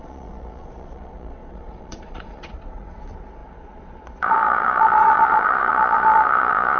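Super RockMite QRP transceiver's headphone audio: a loud hiss through the receiver's narrow filter starts abruptly about halfway through, with a steady Morse code tone keyed on and off in dots and dashes over it. The first half is quiet apart from a few faint clicks.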